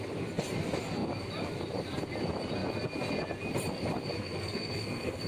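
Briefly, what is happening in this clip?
MEMU electric multiple-unit passenger train running at speed, wheels clattering over the rails in a dense, rapid clickety-clack.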